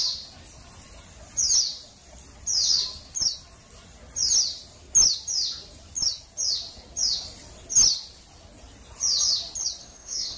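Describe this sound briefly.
Female white-eye (pleci) calling.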